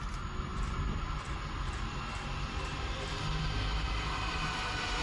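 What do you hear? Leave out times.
RRX Siemens Desiro HC electric multiple unit braking into the station over the rumble of its wheels.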